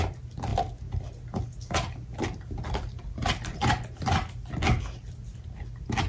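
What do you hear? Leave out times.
German shorthaired pointer gnawing an air-dried, hair-on whole pig foot: irregular crunching and chewing as her teeth work the bone and skin, with spells of rapid crunching.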